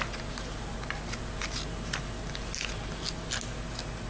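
Strips of paper being folded over each other by hand: a scattering of short, light crinkles and ticks as the paper is creased, with the loudest pair near the end.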